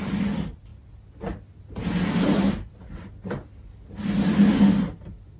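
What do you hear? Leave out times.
Cardboard rubbing and scraping as a snug outer box is slid up off an inner cardboard box, in four bursts with short silences between.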